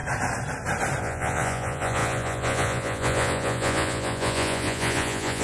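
Western Maryland No. 1309, a 2-6-6-2 compound Mallet steam locomotive, passing at close range: rapid exhaust chuffing with steam hissing from the cylinders, the hiss filling in as it draws nearer.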